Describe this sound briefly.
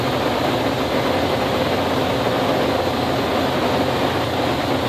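Metra commuter train's stainless-steel bilevel coaches rolling past on departure: a steady noise of wheels on rail with a faint steady hum through it.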